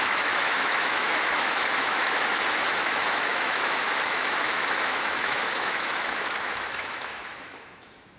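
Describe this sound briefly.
Large concert-hall audience applauding steadily.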